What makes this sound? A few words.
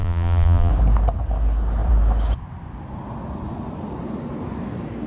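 wind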